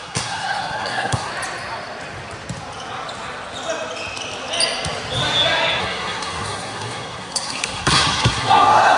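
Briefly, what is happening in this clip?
Indoor volleyball play in a large, echoing gym.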